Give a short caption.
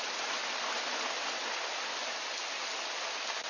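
Steady rain falling, an even hiss dotted with the fine ticks of single drops landing, unchanging in strength.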